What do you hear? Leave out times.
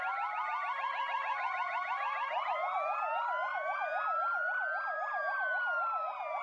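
Sirens of several fire engines and an ambulance sounding together.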